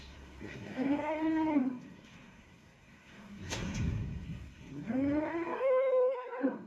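Cow mooing twice: a short call, then a longer one that holds a steady pitch before it breaks off. A sharp knock falls between the two calls.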